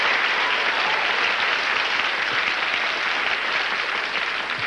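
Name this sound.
applause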